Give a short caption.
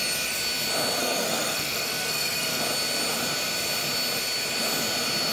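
A small electric air pump blows a steady stream of air at the lit burner of a Campingmoon XD-2F canister gas stove, its running mixed with the rush of the gas flame, with a thin high whine on top. This is a wind-resistance check on the burner.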